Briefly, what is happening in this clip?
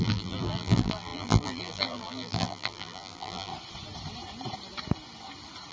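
Handheld recording of people walking on bare rock.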